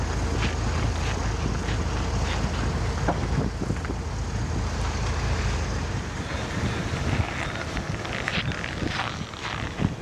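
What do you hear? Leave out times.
Outdoor location sound with wind on the microphone.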